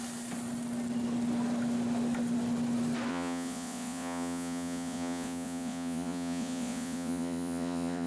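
Coffee roaster's cooling tray running: a steady low motor hum and fan air under the rattle of freshly roasted beans swept round the perforated tray by the stirring arms and spilling down the chute into a bin.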